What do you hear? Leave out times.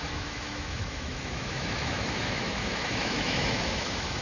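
Small sea wave breaking on a sandy beach and washing up the shore.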